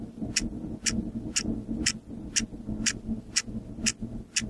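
Clock ticking steadily, two sharp ticks a second, evenly spaced.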